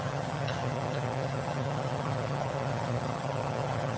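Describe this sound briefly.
Steady hum of a fan motor with a low drone.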